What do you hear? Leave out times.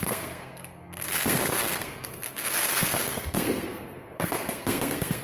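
Aerial fireworks firing in quick succession: a dense run of bangs and crackling bursts, in loud clusters with only short lulls.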